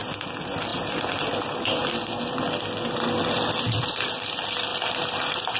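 Breadcrumb-coated baby corn deep-frying in hot oil: a steady sizzle with many small crackles, growing a little louder past halfway as more pieces go into the oil.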